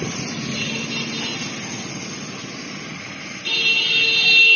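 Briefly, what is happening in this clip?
Street traffic.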